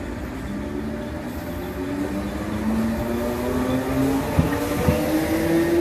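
Southern class 313 electric multiple unit pulling away, its motor whine rising steadily in pitch as it gathers speed over a rumble that grows louder. A couple of short knocks come about four and a half seconds in.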